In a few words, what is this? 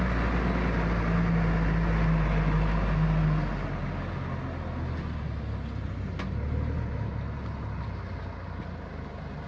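diesel engine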